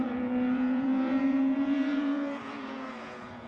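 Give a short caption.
Rally car engines at high revs on a special stage, accelerating, lifting off and changing gear through tight bends, with some tyre squeal. Several separate passes, first a Citroën DS3 R3, with the engine note jumping abruptly between them.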